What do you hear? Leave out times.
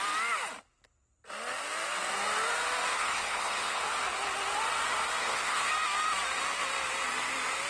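Wild Badger Power 40-volt cordless electric chainsaw cutting through a log, its motor whine dipping and recovering as the chain works in the wood.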